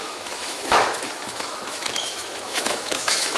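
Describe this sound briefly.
Sharp smacks of punches and kicks landing and feet striking the mat during a sparring exchange, with voices of onlookers in the hall behind.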